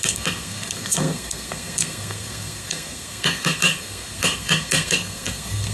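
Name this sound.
spoon stirring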